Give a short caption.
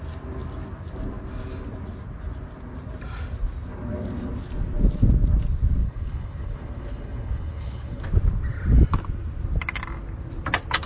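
Metal hand tools clinking and clicking irregularly as a wrench is fitted to and turned on the power-steering pressure-line fitting of a hydroboost brake booster, and tools are picked out of a toolbox. The clicks are sharp and scattered over a low background rumble.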